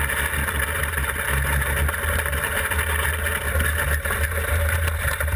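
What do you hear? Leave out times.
Iceboat underway: its runners rumbling steadily over rough lake ice, carried through the hull to the bow-mounted microphone, with heavy wind buffeting on the microphone.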